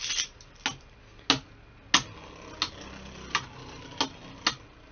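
Two spinning Beyblade tops clashing in a plastic stadium: a run of sharp plastic clacks, about eight of them, roughly two-thirds of a second apart, as the tops repeatedly knock into each other.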